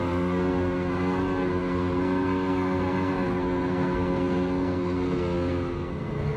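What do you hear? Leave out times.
Snowmobile engine running at high, steady revs under load through deep powder.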